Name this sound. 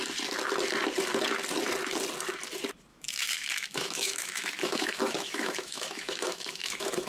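soap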